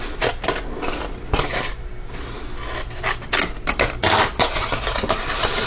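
Scissors snipping through cardstock: a run of short, irregular cuts along the score lines of a paper box blank, with one louder cut about four seconds in.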